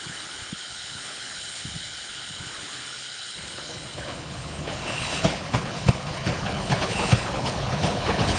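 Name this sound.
steam train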